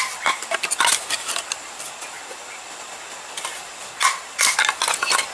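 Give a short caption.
Machete blade striking a short piece of wood held upright on a tree stump, chopping and splitting it.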